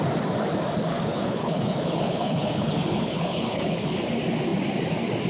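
Nugget Falls, a large waterfall, pouring down a rock wall: a steady, even rush of falling water.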